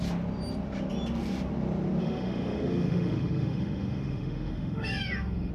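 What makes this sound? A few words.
kitten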